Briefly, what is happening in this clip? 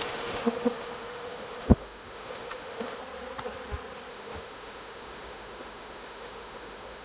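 Honeybee colony humming steadily from an open hive. Scattered clicks and knocks of wooden frames and hive parts being handled come through it.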